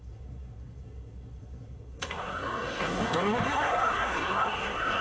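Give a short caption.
Sound-design score.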